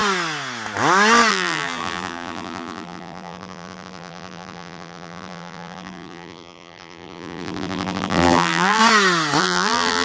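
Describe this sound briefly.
Husqvarna 560 XP two-stroke chainsaw limbing a fallen spruce. It revs up in about nine short bursts to cut branches and drops back to a steady idle between cuts.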